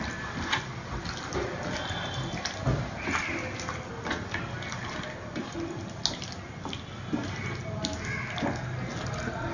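Hands squeezing and mixing raw bone-in chicken pieces in a yogurt-based marinade in a metal plate: wet squelching, with scattered small clicks.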